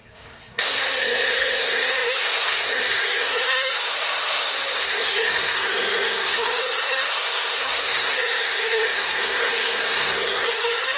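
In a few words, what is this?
sanding, grinder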